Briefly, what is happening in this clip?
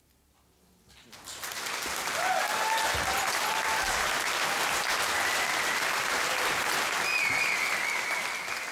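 Concert audience applauding.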